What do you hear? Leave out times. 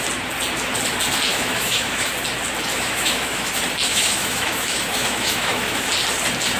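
Steady pattering of falling water: many small drop-like ticks over an even hiss.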